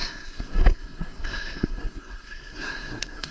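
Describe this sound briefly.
Skis running and scraping over groomed snow, with wind rumbling on the microphone.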